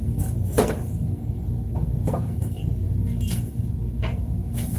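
A few faint, scattered clicks and light taps of small parts and tools being handled, the sharpest about a second in, over a steady low hum.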